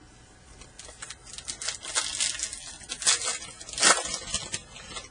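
A baseball card pack's wrapper being torn open and crinkled by hand: a run of crackling rips and rustles, the two sharpest tears at about three and three and a half seconds in.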